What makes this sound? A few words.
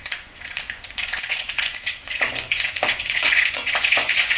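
frying seeds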